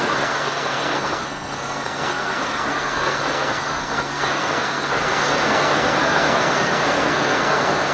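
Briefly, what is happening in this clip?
Seawind seaplane in flight heard from its onboard camera: a steady low motor-and-propeller hum under a heavy rush of wind on the microphone.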